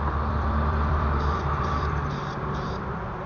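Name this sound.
spray can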